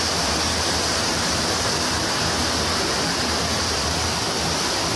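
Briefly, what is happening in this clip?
Muddy floodwater rushing past in a fast, steady torrent under torrential rain.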